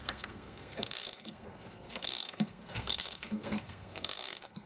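Socket ratchet clicking in four short runs about a second apart as the freed sprocket nut is wound off the rear roller shaft.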